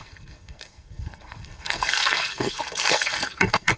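Water splashing as a hooked bass thrashes at the surface beside the boat, starting about halfway through, followed by two sharp knocks just before the end.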